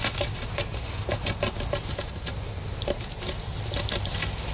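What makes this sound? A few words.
goose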